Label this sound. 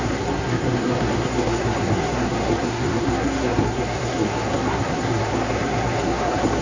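lathe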